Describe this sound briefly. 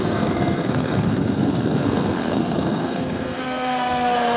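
A 70 mm, 10-blade electric ducted fan on a radio-controlled delta-wing jet model runs continuously in flight with a steady whine. Its pitch bends up and down a few times as the model passes and the throttle changes.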